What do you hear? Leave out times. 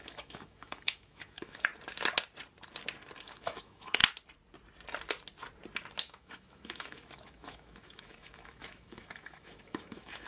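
Crunchy slime packed with decorations being squeezed and kneaded by hand, giving off quick, irregular crackles and pops that are fairly loud.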